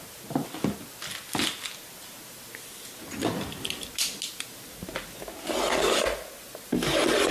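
Plastic shrink wrap on a sealed box of trading cards being handled and cut: scattered light clicks and scrapes, then two longer rustling tears in the last two seconds.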